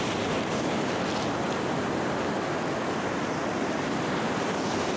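Ocean surf: small waves breaking and washing up the sand, a steady even rush.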